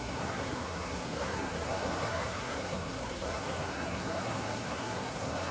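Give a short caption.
Handheld hair dryer running steadily, blowing a constant rush of air with a faint steady tone underneath.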